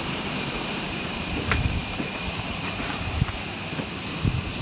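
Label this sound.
hiss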